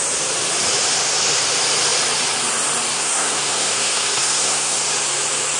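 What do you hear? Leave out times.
Gasoline-engine pressure washer spraying a high-pressure fan of water onto vinyl siding: a loud, steady hiss of spray over the engine's low hum.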